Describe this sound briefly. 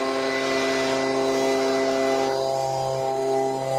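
Leaf blower running steadily at high speed, blowing dirt and litter off bare ground.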